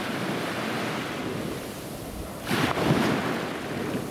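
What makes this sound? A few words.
ocean waves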